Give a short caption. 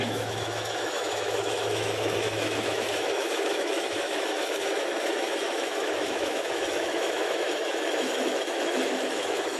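Home-built barrel-reaming rig running as a reamer rod is fed through a steel air-rifle barrel tube: a steady mechanical running noise.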